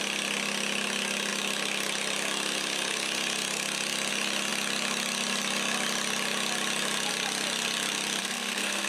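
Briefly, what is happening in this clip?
International Harvester Cub Cadet garden tractor's engine running steadily under load as it pulls a weighted stoneboat sled.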